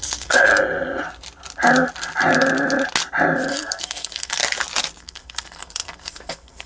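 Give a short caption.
A trading-card pack wrapper being torn open and crinkled by hand, with many small clicks and rustles.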